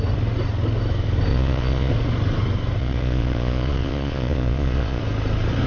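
Motorcycle engine running steadily while riding along a dirt road, heard from the rider's seat: a constant low hum with road and wind noise over it.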